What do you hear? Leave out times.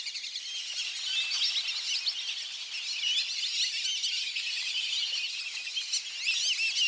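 Many birds calling at once.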